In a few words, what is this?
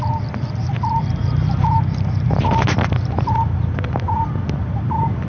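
bird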